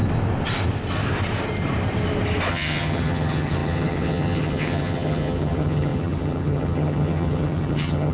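Steady low rumble of heavy machinery running, with occasional sharp metallic clanks and clinks from chains and tools being worked on a rail flat car carrying a steam locomotive.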